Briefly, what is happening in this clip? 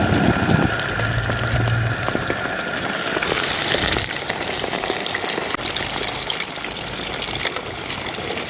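White perch frying in hot grease: a steady sizzle that swells now and then.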